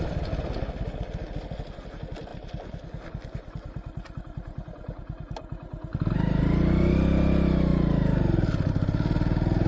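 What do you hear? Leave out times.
Motorcycle engine running on a gravel road.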